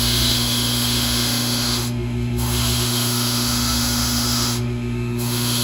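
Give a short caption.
Homemade disc sander, a washing-machine motor spinning a sandpaper disc glued to MDF, running with a steady hum while a keychain wheel is ground down against it at 45 degrees.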